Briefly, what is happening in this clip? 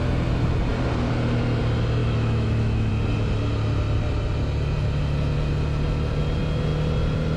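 Suzuki V-Strom 650 XT's V-twin engine running steadily on the move, its note rising and falling a little as the throttle changes.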